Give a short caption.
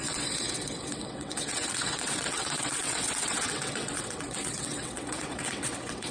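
Small plastic bag of diamond-painting drills being handled.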